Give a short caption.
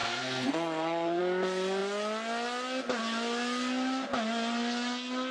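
Honda Civic Type R rally car's four-cylinder engine revving hard as it drives through a tight bend and pulls away, its pitch climbing, dropping back and climbing again.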